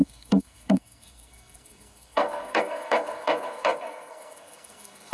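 Knocking on wood, traded back and forth like a woodpecker's drumming. First come three knocks, then five evenly spaced knocks with a short echo, then lighter, sharper knocks near the end.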